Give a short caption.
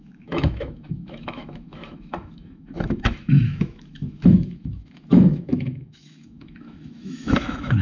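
Close-up eating sounds: chewing and smacking on a fried chicken drumstick, with short hums and scattered clicks and knocks.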